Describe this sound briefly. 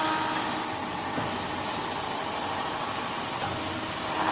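Automatic board edge sanding machine running steadily with a held hum as it sands the edge of an MDF board.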